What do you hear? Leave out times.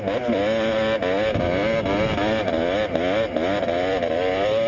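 Honda ATC250R three-wheeler's two-stroke single-cylinder engine being ridden hard, its pitch repeatedly climbing and dropping as the throttle is worked.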